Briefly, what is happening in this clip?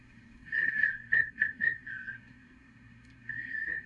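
A woman whistling a tune through pursed lips: short notes stepping up and down, in three phrases with brief pauses between them.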